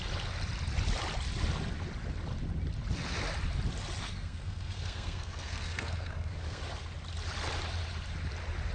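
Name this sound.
waves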